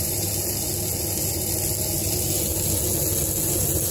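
Steady hissing noise of a charcoal grill loaded with sucuk sausage slices and köfte meatballs cooking.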